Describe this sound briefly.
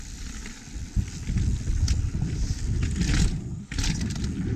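Mountain bike riding down a dirt trail: a steady low rumble of tyres over the ground and wind on the microphone, with scattered clicks and rattles from the bike and the trail.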